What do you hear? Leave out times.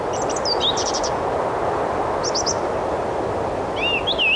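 Small birds chirping in short bursts of calls a few times over a steady background noise.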